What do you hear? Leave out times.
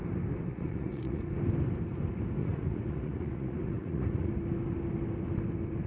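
Steady rumble of wind and road noise from riding a Zero DSR electric motorcycle.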